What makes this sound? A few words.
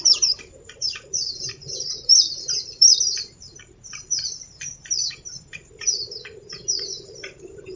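baby birds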